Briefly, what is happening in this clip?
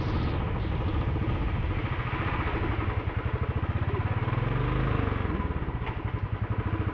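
Royal Enfield Classic 350 BS6's fuel-injected single-cylinder engine running as the bike is ridden.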